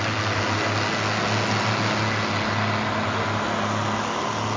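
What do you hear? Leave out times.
International Harvester tractor's diesel engine working under load as it drags a weighted sled through deep mud.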